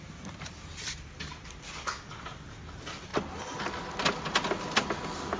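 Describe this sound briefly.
HP Color LaserJet Pro MFP M479dw laser printer powering on. Scattered clicks come first.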